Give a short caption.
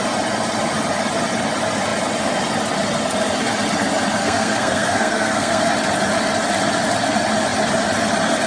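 Steady rushing noise of a restaurant kitchen's gas range burners and extraction.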